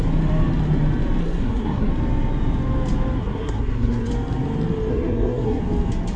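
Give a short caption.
Solaris Urbino 18 III articulated city bus driving, heard from inside the passenger compartment: a steady low engine and drivetrain rumble with a hum that slowly drifts in pitch, and faint rattles.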